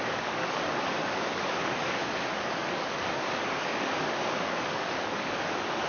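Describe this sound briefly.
River rapids running over boulders: a steady, unbroken rush of white water.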